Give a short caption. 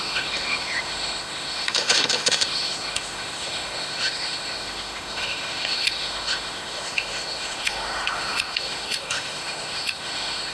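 Many birds calling over a steady high hiss, broken by sharp clicks at irregular intervals, about two dozen of them; the clicks are the loudest sounds.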